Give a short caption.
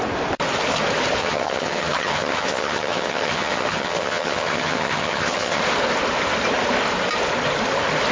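Steady rush of running water.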